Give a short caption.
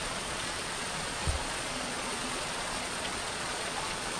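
Steady, even hiss of falling water in wet rainforest.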